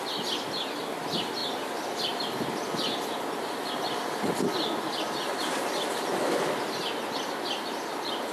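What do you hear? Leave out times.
Small birds chirping in quick, irregular repeated notes over a steady background of city noise.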